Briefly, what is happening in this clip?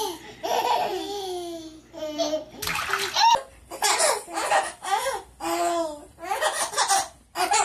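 Twin babies laughing and babbling in short bursts.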